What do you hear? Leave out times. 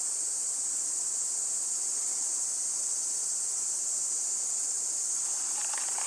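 Summer insects, most likely cicadas, in a steady high-pitched chorus.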